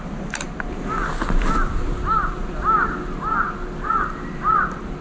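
A crow calling faintly in a run of about eight short caws, each rising and falling in pitch, roughly two a second. There is a sharp click just before the calls begin and another after they end.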